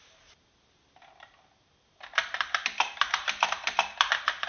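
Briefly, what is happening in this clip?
Typing on a Micro Switch SW Hall-effect keyboard, uncased and lying flat on a desk.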